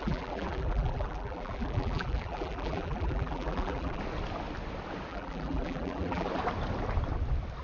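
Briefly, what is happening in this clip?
Wind buffeting the microphone over the steady wash of sea waves.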